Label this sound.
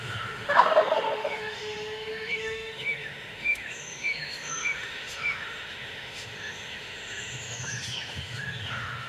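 wild turkey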